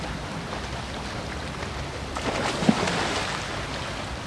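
Pool water sloshing and lapping, swelling to a louder splash a little past the middle.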